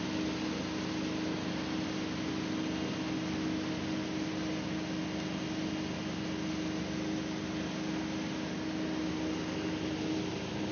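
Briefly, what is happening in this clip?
Plastic recycling machinery, the plastic grinder and flake washing line, running steadily: a motor hum with several steady tones under a dense noise.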